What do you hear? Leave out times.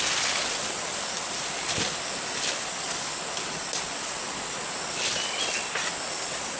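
Footsteps crunching through dry leaf litter and twigs snapping as a person moves through rainforest undergrowth.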